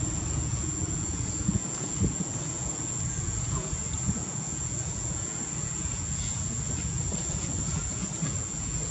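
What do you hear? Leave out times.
Insects chirring in one steady, high-pitched drone, over a low rumble.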